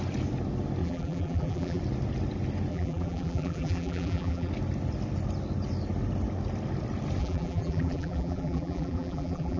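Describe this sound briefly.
Passing passenger boat engines running with a steady low drone over the wash of water and wind on the microphone.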